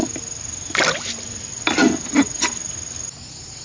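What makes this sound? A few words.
water splash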